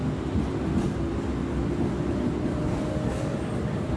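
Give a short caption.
Inside a TriMet MAX light rail car running along street track: a steady rolling rumble with a constant hum over it and a few faint clicks.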